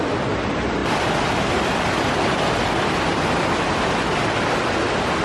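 Steady rushing of a fast-flowing creek, an even hiss of water with no pauses, that cuts off abruptly near the end.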